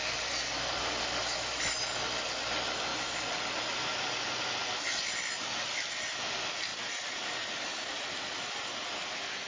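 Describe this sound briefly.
Silk cocoon cutting machine running: its small circular blade and feed mechanism make a steady rasping whirr as cocoons are sliced open, with occasional sharp clicks.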